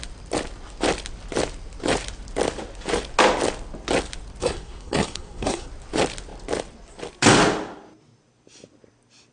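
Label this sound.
footsteps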